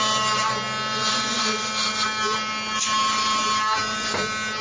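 Electric hair clippers running with a steady buzz while shaving a head close to the scalp. A short sharp click about three seconds in.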